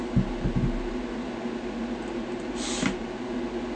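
Steady fan hum and room tone, with a few soft low thumps in the first second and a short breathy hiss about three seconds in.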